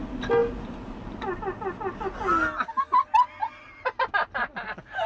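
People laughing in a car cabin: a run of quick laughing pulses, then a string of separate rapid laughs about four seconds in, with a sharp click near the start.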